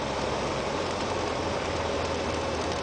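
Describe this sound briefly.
Cessna 172XP Hawk XP's six-cylinder Continental engine and propeller running at low power while the plane taxis after landing, heard as a steady loud drone inside the cockpit.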